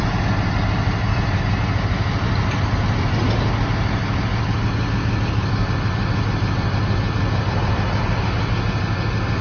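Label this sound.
bus engine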